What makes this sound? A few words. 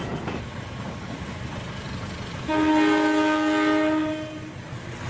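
train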